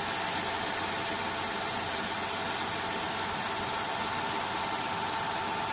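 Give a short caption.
Automatic CNC wood-turning lathe running, with a steady machine whine.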